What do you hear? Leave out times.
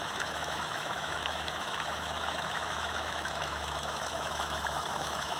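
Steady rushing of running water in a hot-spring pool, close to the microphone, with a steady low hum beneath it.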